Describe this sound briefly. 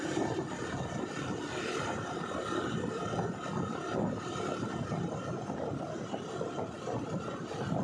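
Steady rush of wind and road noise with engine hum from a vehicle travelling along a road.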